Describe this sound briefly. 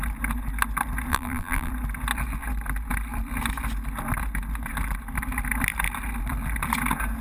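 Mountain bike ridden fast down a dirt trail, heard through a GoPro's microphone: steady wind buffeting with the rattle of the bike and its tyres over the dirt.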